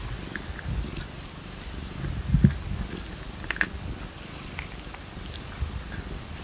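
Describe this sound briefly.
Domestic cat purring faintly while being brushed around the face.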